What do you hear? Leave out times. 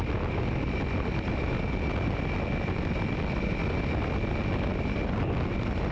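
Dirt bike engine running steadily at cruising speed, about 60–70 km/h on a gravel road, mixed with wind noise on the microphone and tyre rumble. A thin, steady high whine runs through it.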